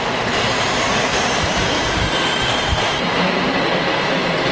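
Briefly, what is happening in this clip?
Steady din of radio-controlled model construction machines at work, with a faint steady whine over it.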